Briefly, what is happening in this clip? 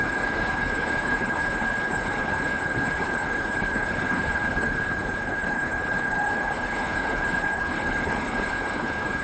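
Multiplex FunCub model airplane's electric motor and propeller in steady cruise: a high whine held almost at one pitch over a constant rush of air, heard from a camera on the airframe.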